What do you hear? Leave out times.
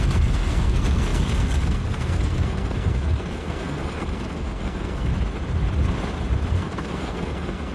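Heavy rain pouring onto a car's windshield and roof, heard from inside the cabin as a dense, steady hiss with a low rumble underneath.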